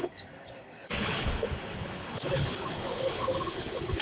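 A few faint, sharp clicks of thin steel rods being handled on a wooden workbench, over low steady background noise.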